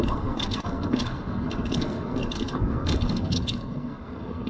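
Electric bike's tyres rolling over the boards of a wooden bridge deck, making a run of quick irregular clicks over a steady low rumble. The clicks die away near the end as the bike rolls onto smooth pavement.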